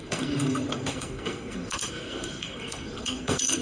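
Scattered light clicks and small clinks, a few about two seconds in and a quick cluster of louder ones near the end.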